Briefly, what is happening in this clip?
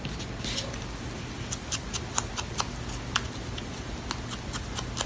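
Small ink pad dabbed and tapped along the edges of cardstock leaves, inking them: faint, rapid light clicks and taps.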